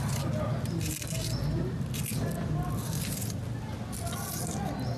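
Wet squishing of a bare hand mixing raw conch meat, sliced onions and carrots in marinade in a steel pot, in irregular squelches about a second apart. A steady low hum runs underneath.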